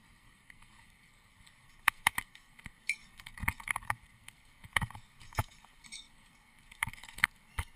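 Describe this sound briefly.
Irregular clicks and knocks from a climber's metal gear and rope, mixed with the rustle of dry leaves and branches being pushed through.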